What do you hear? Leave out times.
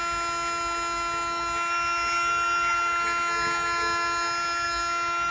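Quick 850A SMD rework station's air pump running with a steady hum, air hissing out of the hot-air handpiece.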